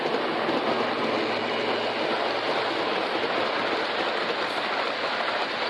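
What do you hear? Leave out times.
Large-scale G gauge model train running on the track, a steady rushing clatter of wheels on rail.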